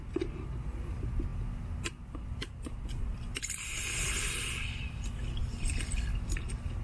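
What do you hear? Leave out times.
Trapped water pressure hissing out from under a Hunter sprinkler valve's bonnet as its screws are loosened.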